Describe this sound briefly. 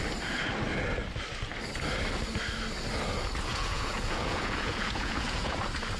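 Wind buffeting a chest-mounted action camera's microphone at riding speed, over the steady rumble of mountain bike tyres rolling on a packed-dirt trail, with brief knocks as the bike hits bumps.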